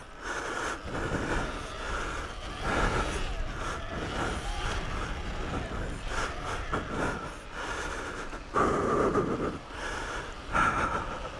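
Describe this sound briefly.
Electric off-road motorbike being ridden over the bumps of a dirt track: a steady motor whine with many knocks and rattles as the bike hits the ground.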